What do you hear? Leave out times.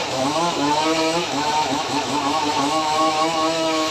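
Home-built engine-driven circular saw ripping teak planks. The engine's pitch sags each time the blade bites into the wood and picks up again as the load eases, several times over.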